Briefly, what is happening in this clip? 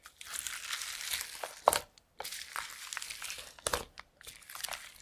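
Clear slime being kneaded and stretched by hand, making irregular sticky crackles, clicks and small pops.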